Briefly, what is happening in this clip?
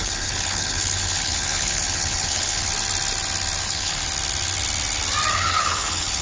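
Fuel injector test bench running steadily: the pump motor hums while the injectors spray test fluid into the graduated cylinders with a constant high hiss.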